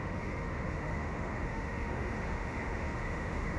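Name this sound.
traffic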